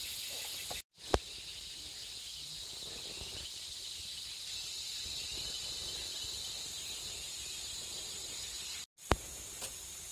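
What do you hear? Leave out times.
Steady high-pitched buzz of forest insects, with no saw running.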